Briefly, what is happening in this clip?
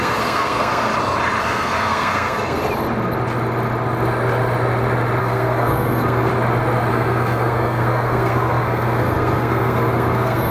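Bridgeport vertical mill running steadily, its solid carbide end mill cutting a slot through a cast iron angle plate under hand-cranked table feed.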